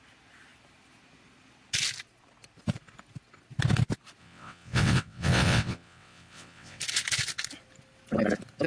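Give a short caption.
Irregular mallet strikes on a steel setter, setting copper rivets and burrs through thick leather. The knocks come singly and in quick pairs and clusters, with pauses between, and with small clinks of tools and rivets being handled.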